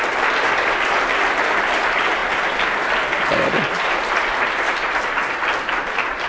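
Audience applauding: many hands clapping at a steady level, easing off slightly near the end.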